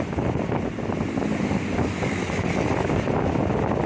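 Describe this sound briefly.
Wind buffeting the microphone of a rider on a moving motorcycle, a steady gusty rush over the road and traffic noise beneath.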